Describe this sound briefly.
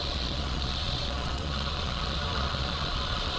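Steady wind rumble on the microphone of a camera carried on a road bike moving at speed.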